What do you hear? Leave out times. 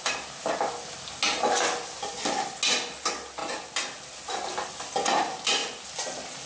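Sliced onions frying in oil and ghee in an aluminium pressure cooker, sizzling while being stirred with a metal ladle.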